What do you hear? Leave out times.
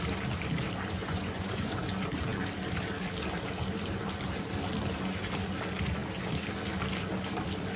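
Bathtub tap running steadily, its water pouring through a mesh strainer and splashing into a filling, foamy bath.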